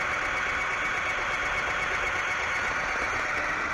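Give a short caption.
Handheld electric power tool running steadily at full speed on the shelf's aluminum rivets, a loud constant whine and hiss.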